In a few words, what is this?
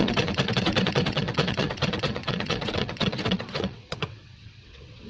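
sewing machine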